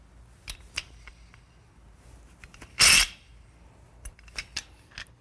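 Metal valve parts being handled and fitted together: a few light clicks and ticks, with one louder short scrape about two and a half seconds in.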